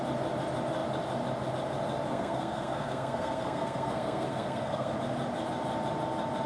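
A railway vehicle's engine idling steadily, with a constant high whine over the running.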